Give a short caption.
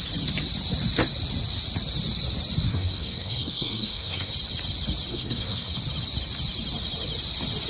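A steady chorus of night insects chirping.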